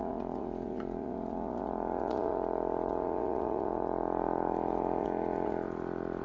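Chromatic button accordion holding a dense cluster of low and middle notes, with faint scattered clicks; the higher notes of the cluster fade near the end.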